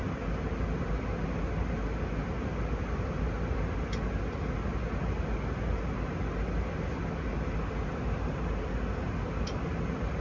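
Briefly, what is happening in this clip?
Steady cabin roar of an Airbus A320 in cruise: engine and airflow noise heard from inside the passenger cabin, deepest in the low end.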